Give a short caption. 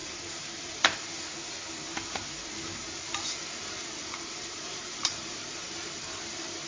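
Wooden rolling pin rolling out butter-layered laminated dough on a granite countertop: a soft steady background broken by scattered light knocks of the pin against the stone.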